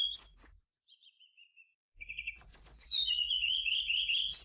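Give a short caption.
Hill blue flycatcher singing.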